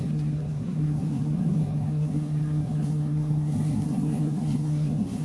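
Steady machine hum with several fixed tones, typical of supermarket refrigerated display cases, with faint rustling as bundles of leafy greens are handled.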